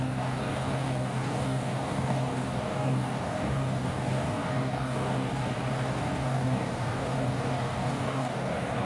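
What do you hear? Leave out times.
Deutz-Fahr 5690 HTS combine harvester running while it cuts and threshes barley.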